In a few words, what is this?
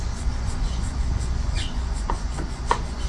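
petting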